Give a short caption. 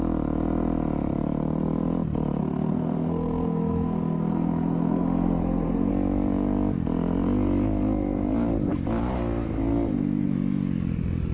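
Motocross bike engine catching and running.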